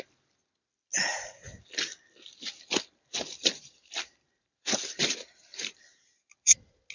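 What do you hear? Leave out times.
Irregular crunchy rustling and slapping bursts of a freshly caught carp thrashing while being handled at the bank, with hands and clothing rustling against it.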